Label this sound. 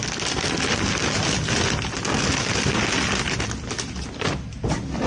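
plastic wrapping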